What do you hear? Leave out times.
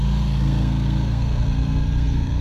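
Harley-Davidson V-twin touring motorcycle running on the road.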